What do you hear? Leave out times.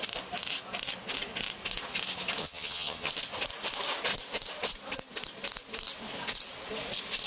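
Car body repair work: a fast, irregular run of metallic clicks and rattles.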